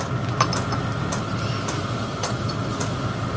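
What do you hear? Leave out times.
Light, irregular metallic clicks and taps as cast iron valve chest parts are handled and seated over steel studs on a model steam locomotive's cylinder block, over a steady background hum.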